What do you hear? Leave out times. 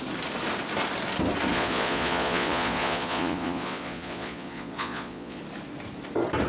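Coated pike fillets frying in butter in a nonstick pan: a steady sizzle with scattered pops and crackles.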